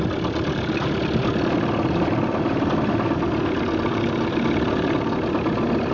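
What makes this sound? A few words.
outboard motor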